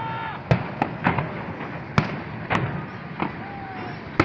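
Aerial fireworks bursting: about seven sharp bangs at uneven intervals, with one or two faint whistles that slowly fall in pitch between them.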